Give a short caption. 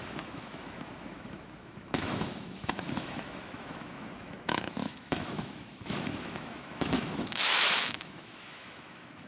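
Asgard SU 05-76 multi-shot firework cake firing, its shells bursting overhead one after another with sharp bangs.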